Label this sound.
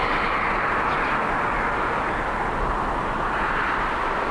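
traffic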